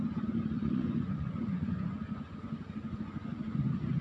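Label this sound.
wind and river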